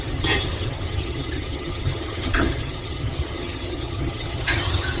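Two short sharp clicks about two seconds apart, then a fainter one near the end, over a low steady hum and faint hiss.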